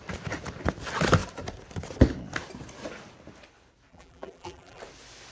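Cardboard shipping box being torn open by hand: ripping cardboard and crinkling packing paper, with sharp knocks, the loudest about two seconds in, and quieter handling after the middle.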